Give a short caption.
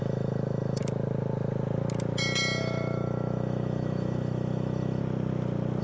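Motorcycle engine running while riding in traffic.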